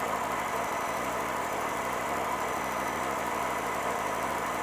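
Can-Am Maverick Max UTV's Rotax V-twin idling steadily while the car waits at the start line, heard from inside the cab.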